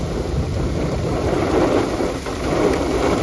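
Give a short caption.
Heavy rain in a thunderstorm, with individual drops ticking sharply on a surface.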